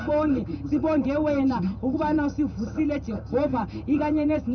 Entumbane Rank, Bulawayo, Zimbabwe - Binga bus leaving Entumbane rank
...the bus is still filled with traders when it starts leaving the rank… the driver reminds that they have to leave… and soon is the last change to drop out… one passenger says a prayer… and off we go on a 6 – 8 hours journey to “the back of beyond”…
(...the mic is an unusual feature… I think it’s the only time in my many journeys that I heard it functioning...)
mobile phone recording